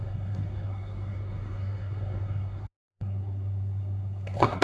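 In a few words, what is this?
ice cubes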